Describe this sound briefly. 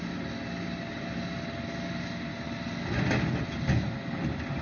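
Hitachi Zaxis 210F hydraulic excavator at work with its diesel engine running steadily.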